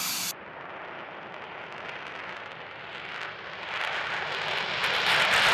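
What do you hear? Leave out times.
F-16 fighter jet engine in three cuts. First a high whine while taxiing.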